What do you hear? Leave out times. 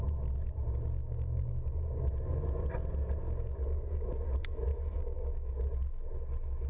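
An SUV driving slowly through deep snow, heard from beside its wheels: a steady low rumble of engine and tyres ploughing snow, with a few faint clicks.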